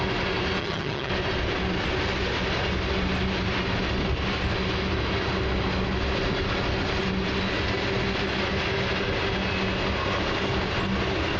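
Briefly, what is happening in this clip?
Loaded ethanol tank cars of a long freight train rolling past, their steel wheels running steadily over the rails with a clickety-clack and a faint steady hum underneath.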